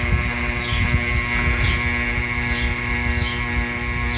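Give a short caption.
Ceiling fan running with a loud, steady electrical buzz, a sign that the fan may be failing; the owner assumes the cause is electrical.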